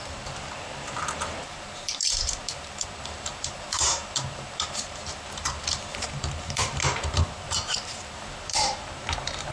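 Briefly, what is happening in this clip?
Small steel parts of a 1930s Remington-built portable typewriter's mechanism clicking and tapping as they are fitted by hand and worked with a screwdriver. Irregular, sparse clicks.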